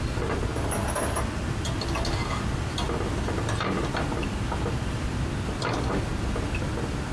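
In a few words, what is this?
lab clamp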